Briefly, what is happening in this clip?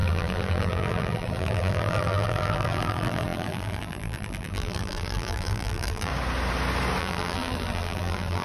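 Vintage tractor engines, among them a Bührer, running as the tractors drive past one after another.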